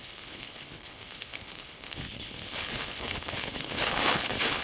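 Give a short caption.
A few bird chirps.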